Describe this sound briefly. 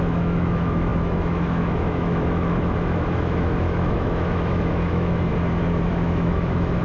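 Can-Am Maverick Trail 1000 side-by-side's V-twin engine running steadily while driving along a trail, a continuous even drone with little change in pitch.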